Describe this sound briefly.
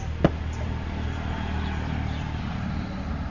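Outdoor ambience with a steady low rumble and birds chirping.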